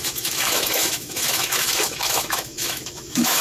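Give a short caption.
Thin plastic cover being crinkled and torn off a new bicycle seat.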